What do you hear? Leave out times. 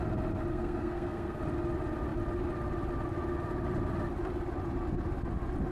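Honda Cross Cub's single-cylinder four-stroke engine running while riding along at road speed, picked up by the dash cam's handlebar-mounted microphone with road and wind rumble. The engine note stays steady, its pitch shifting a little as the speed changes.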